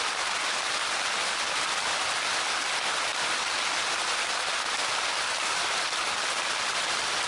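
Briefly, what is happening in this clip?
Light rain falling steadily on a Monstera leaf: a dense, even hiss of many small drops.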